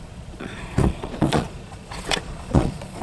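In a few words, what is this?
enclosure door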